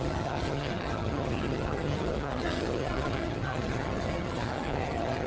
Ascolto il tuo cuore, città. I listen to your heart, city. Several chapters **SCROLL DOWN FOR ALL RECORDINGS** - “Crunchy Saturday market with conversation in the time of covid19”: Soundwalk
“Crunchy Saturday market with conversation in the time of covid19”: Soundwalk
Chapter CLXXXVII of Ascolto il tuo cuore, città. I listen to your heart, city.
Saturday, February 5th, 2022. Walk in the open-door square market at Piazza Madama Cristina, district of San Salvario, Turin, almost two years after the first emergency disposition due to the epidemic of COVID19.
Start at 11:56 a.m., end at h. 00:38 p.m. duration of recording 41’36”
The entire path is associated with a synchronized GPS track recorded in the (kml, gpx, kmz) files downloadable here: